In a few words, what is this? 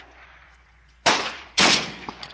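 shotgun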